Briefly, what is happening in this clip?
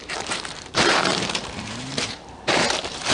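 Clear plastic bags and plastic-sleeved paper pads crinkling and rustling as they are handled, in a few separate bursts.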